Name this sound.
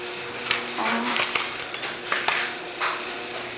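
handling noise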